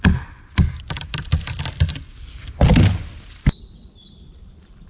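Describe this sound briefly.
Bushcraft woodwork sounds in quick succession: a string of hard wooden knocks and axe-like chops, one of them much louder than the rest.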